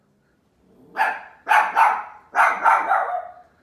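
A dog barking: a run of about six quick, loud barks, starting about a second in.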